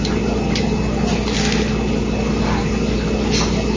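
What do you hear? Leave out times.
Eating a toasted grilled cheese sandwich close to the microphone: chewing and a bite, heard as soft wet mouth sounds with irregular small clicks, over a steady low hum.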